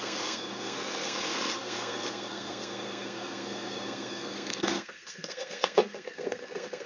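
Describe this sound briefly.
A shoe-repair finishing machine runs steadily while the sole edge of a leather Chelsea boot is held against its spinning abrasive wheel.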